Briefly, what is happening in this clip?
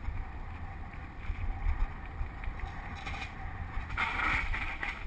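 Mountain bike rolling fast down a dirt forest trail: a steady rumble of tyres over the ground and the bike rattling, with wind buffeting the action camera's microphone.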